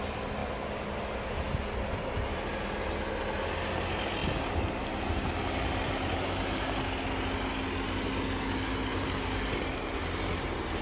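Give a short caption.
Vehicle engine running at low speed on a dirt track, a steady drone that grows slowly louder.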